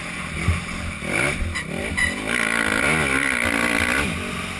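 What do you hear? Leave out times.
Motocross bike engine heard from the rider's helmet, revving hard and backing off again and again as the throttle is opened and closed through the track's straights and turns, its pitch rising and falling.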